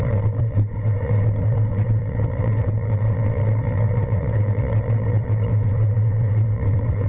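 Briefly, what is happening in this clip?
Loud, steady rumble of wind and road vibration picked up by a handlebar-mounted GoPro Hero 2 as a bicycle rides along a wet city street, with the passing car traffic blended into it.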